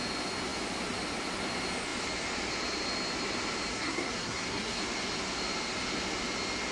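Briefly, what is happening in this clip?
Steady drone of running machinery in an air-conditioning plant, with a thin high whine held throughout.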